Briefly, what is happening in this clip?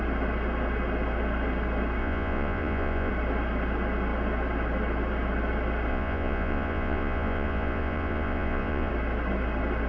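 Steady hiss of band static from an HF ham transceiver's speaker, tuned to the 10-meter band with no station coming through, over a constant low hum.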